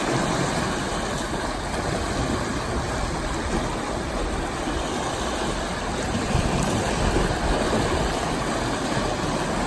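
Sea waves washing and splashing over a rocky shore, a steady rushing surf with no break.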